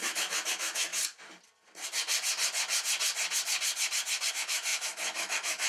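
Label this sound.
sanding block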